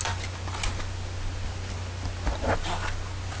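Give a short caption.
Cardboard boxes being handled and moved about on a desk: scattered, irregular taps, clicks and short scrapes.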